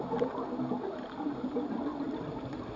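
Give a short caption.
Scuba regulator breathing underwater.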